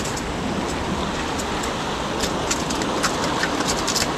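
Steady rush of surf breaking and washing over the jetty rocks, with a few light clicks.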